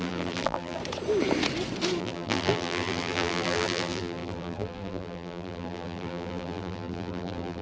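Water splashing and sloshing, with a louder rush of it from about one and a half to four seconds in, and faint voices underneath.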